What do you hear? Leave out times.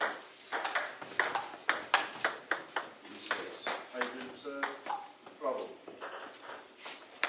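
Table tennis rallies: a plastic ball clicking quickly off bats and the table, in runs broken by short pauses between points.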